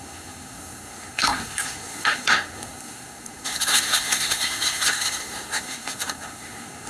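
A few sharp taps, then a watercolor brush swirling and scrubbing in a puddle of wet paint in a palette well: a soft, wet scratching with rapid fine ticks that lasts about three seconds.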